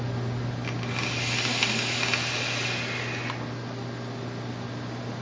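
Innokin Plex mesh-coil vape tank being fired during a draw: a steady hiss of air and vaporising e-juice starting about half a second in and lasting about two and a half seconds, then stopping.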